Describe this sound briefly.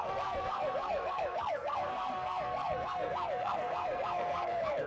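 Handheld megaphone's built-in siren sounding a fast yelp.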